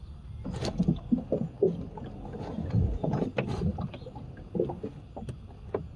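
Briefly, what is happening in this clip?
A run of irregular knocks and clatters, a dozen or so, with a few sharper clacks among them.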